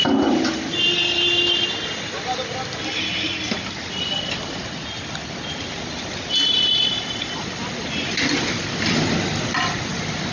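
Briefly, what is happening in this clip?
Outdoor street ambience of a large wood-fire cooking site: background voices and general street noise.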